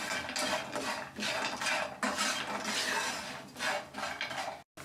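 A spoon scraping and stirring fried colocasia pieces around a nonstick frying pan, in quick repeated strokes about two or three a second, cut by a brief gap near the end.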